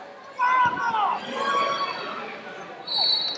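Voices in a large arena hall shouting in short, rising-and-falling yells. A dull thud comes about half a second in, and a steady high whistle-like tone sounds for about half a second near the end.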